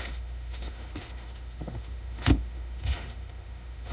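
Baseball trading cards being handled on a table: faint rubbing and sliding of card stock, with a sharp tap about two and a half seconds in and a lighter one soon after.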